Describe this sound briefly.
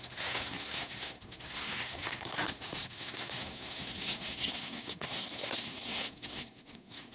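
Bursts of rustling and crinkling with scattered clicks, stopping and starting, over a faint steady hum.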